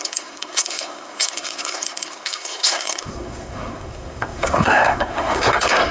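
Steel wrench clicking and clinking on a ball joint stud's lock nut and the surrounding suspension metal as the nut is tightened a small turn at a time. The clicks are scattered, with a few louder clinks in the second half.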